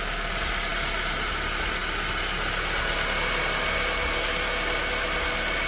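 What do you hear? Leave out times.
Honda Civic 1.8-litre inline-four engine idling steadily, running on a newly installed alternator that is charging.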